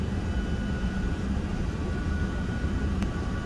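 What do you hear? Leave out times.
Steady jet-airliner noise from an Airbus A380-861 with its Engine Alliance GP7200 engines running.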